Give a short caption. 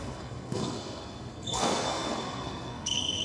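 Badminton rackets striking a shuttlecock in a rally: four sharp cracks, each ringing out in a hall echo.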